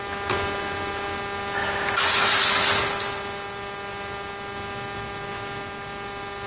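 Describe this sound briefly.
Steady electrical mains hum made of many evenly spaced tones.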